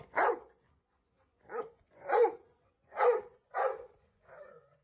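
A black pet dog barks in excited greeting: a run of about six short, loud barks, loosely in pairs, followed by a couple of softer ones near the end.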